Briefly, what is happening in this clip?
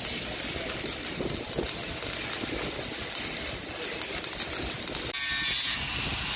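Handheld angle grinder grinding the weld around a bronze bushing on a forklift steering axle arm.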